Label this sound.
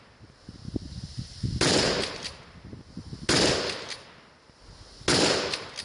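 shotgun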